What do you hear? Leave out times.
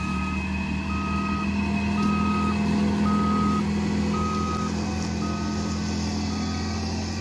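Cat 299D3 XE compact track loader's diesel engine running steadily, growing louder as the machine comes closer.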